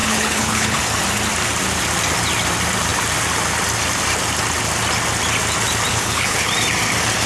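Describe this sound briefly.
A steady low engine hum with a constant rushing noise behind it.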